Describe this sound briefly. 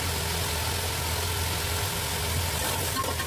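Beef frying and sizzling in oil in an aluminium pot, stirred with a metal slotted spoon that scrapes and clicks against the pot again and again. A steady low hum runs underneath.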